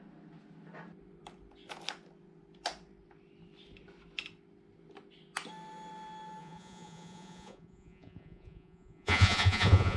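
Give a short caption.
Scattered clicks and knocks.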